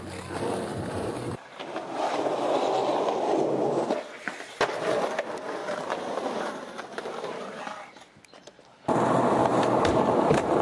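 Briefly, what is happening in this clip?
Skateboard wheels rolling on skatepark concrete, with sharp pops and board-and-wheel impacts from tricks and landings. The rolling sound changes abruptly a few times, as separate runs follow one another.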